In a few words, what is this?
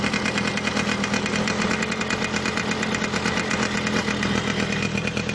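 scooter engine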